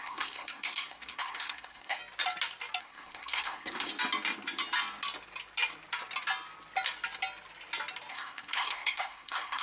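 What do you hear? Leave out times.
Soundtrack of an experimental art film: a dense, irregular patter of small clicks and short ringing taps.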